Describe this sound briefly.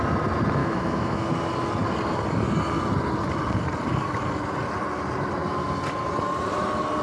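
Sur-Ron electric dirt bike being ridden off-road.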